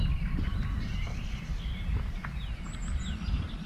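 Small birds calling, a run of short whistled chirps that swoop up and down in pitch, over a steady low wind rumble on the microphone.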